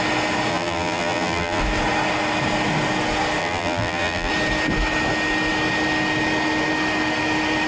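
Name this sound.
vacuum cleaner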